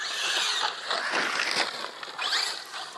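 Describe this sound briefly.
Traxxas Slash RC short-course truck's electric motor and drivetrain whining in repeated bursts, the pitch rising and falling as it accelerates and slows, with tyres spinning and spraying loose sand. It pauses briefly a few times between runs.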